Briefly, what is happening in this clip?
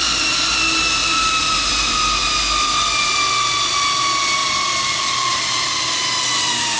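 JET bench grinder running a Multitool belt-sander attachment with a 120-grit zirconia belt, grinding the cut end of a small steel socket-head bolt to a point.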